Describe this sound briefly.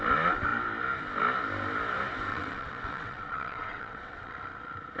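Motocross bike engine heard from a camera mounted on the bike, revving up and down with the throttle as it is ridden round the dirt track, with wind noise on the microphone and short knocks and rattles from the bumps.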